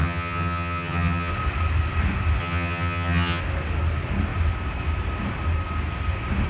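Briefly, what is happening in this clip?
Osaka Monorail 3000-series straddle-beam monorail car running at speed on its rubber tyres, heard from inside.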